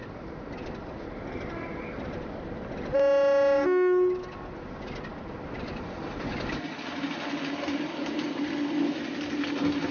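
Train sound: a rumble building up, then a short two-tone horn blast about three seconds in, a lower note followed by a higher one. After that a locomotive's steady engine drone runs on, growing louder near the end as the train passes.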